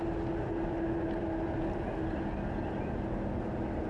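A boat motor running steadily: a low, even hum with a faint tone that fades about halfway through.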